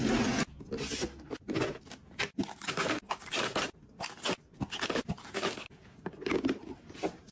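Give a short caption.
Plastic-wrapped toiletries being handled: crinkling wrappers, with clicks and light knocks of plastic containers set into a plastic storage bin, in quick irregular bursts.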